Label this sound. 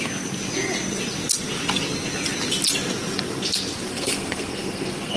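clicks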